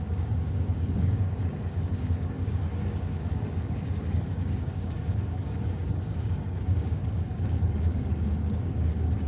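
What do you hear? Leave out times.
Tugboat's engines running steadily underway, a deep, even drone, over the rush of the churned-up wake.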